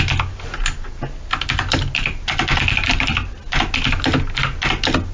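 Typing on a computer keyboard: quick runs of keystroke clicks in several short bursts with brief pauses between them.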